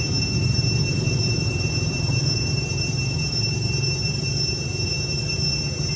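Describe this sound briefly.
Cicadas droning steadily in several high-pitched tones, over a constant low rumble.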